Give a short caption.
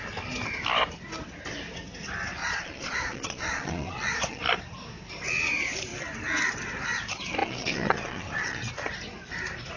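Birds calling: many short, harsh calls in quick, irregular succession, with a few sharp taps in between.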